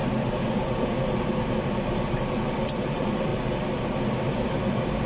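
A frying pan of tongkol fish in tomato-and-chili sauce simmering over a steady low hum, with a single light click of the spatula about two and a half seconds in.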